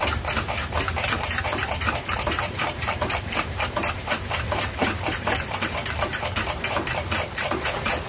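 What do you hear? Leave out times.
Mechanical clocks ticking.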